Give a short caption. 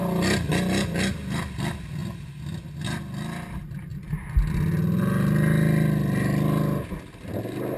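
Can-Am Renegade ATV engine running at a low, steady idle.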